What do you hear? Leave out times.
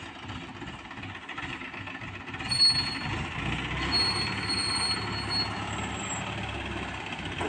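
Diesel engine of a wheeled mobile crane running steadily, a pulsing low rumble.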